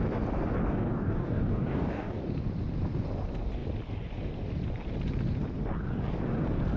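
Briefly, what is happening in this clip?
Wind buffeting a helmet-mounted camera's microphone on a descending mountain bike, mixed with the tyres rumbling and rattling over a dirt and gravel trail.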